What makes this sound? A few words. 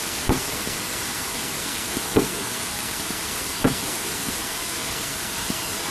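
rifle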